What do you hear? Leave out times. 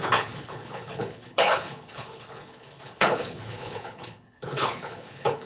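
Glowing charcoal being raked aside under a grill grate, in about seven strokes: coals scraping and clattering against the steel fire bowl, with metal clinks.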